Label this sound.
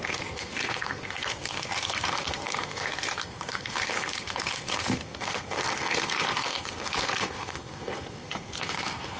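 plastic packaging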